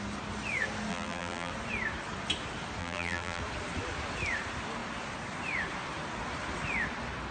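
Accessible pedestrian crossing signal chirping: short single chirps, each falling in pitch, repeating evenly about once a second, which shows that the walk signal is on. Steady city traffic noise runs underneath.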